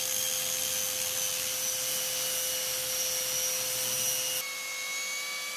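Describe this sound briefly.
Handheld electric rotary tool with a sanding drum running steadily with a high whine, sanding fibreglass laminate.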